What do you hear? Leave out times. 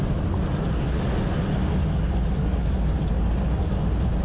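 Airboat engine and propeller running steadily at cruising speed.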